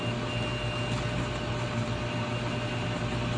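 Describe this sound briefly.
Steady electric hum with a thin high whine from a running electric fan, with a few faint clicks as felt lantern pieces are handled.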